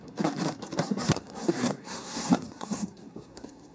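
Cardboard cases scraping and knocking as they are pulled out of a larger box and set down on a table, with many quick knocks in the first three seconds and quieter near the end.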